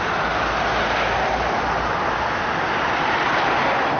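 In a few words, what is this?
traffic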